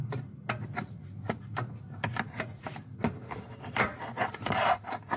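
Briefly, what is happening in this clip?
Irregular clinks, knocks and scraping of hand tools and metal parts as an EGR cooler and its hoses are worked loose and pulled out of a diesel engine bay, over a low steady hum.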